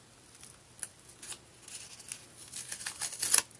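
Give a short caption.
Heat tape and a paper sublimation transfer being peeled off a towel.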